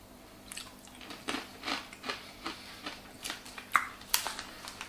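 A person chewing a crunchy coated nut snack: a faint, irregular string of crisp crunches.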